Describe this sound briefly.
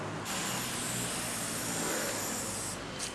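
Aerosol spray-paint can hissing in repeated bursts with short breaks as a slogan is painted on a brick wall.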